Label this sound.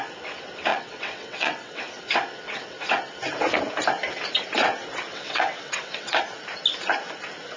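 hoist chain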